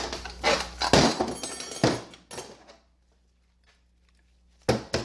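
Metal clutch plates and frictions from a 4T65-E automatic transmission clinking and clattering against each other and the clutch hub as they are handled, then two sharp knocks near the end.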